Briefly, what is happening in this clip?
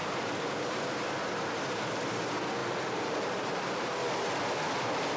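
Several dirt late model race cars' V8 engines running together on a dirt oval, a steady loud din whose pitch slowly rises and falls.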